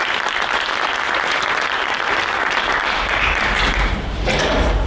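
Theatre audience applauding, the clapping dying away about four seconds in.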